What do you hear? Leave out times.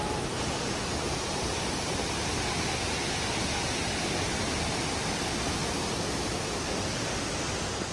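Steady roar of Victoria Falls.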